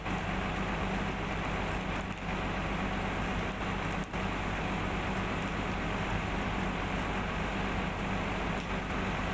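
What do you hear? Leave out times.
Steady machine drone with a low hum and an even hiss, running without a break.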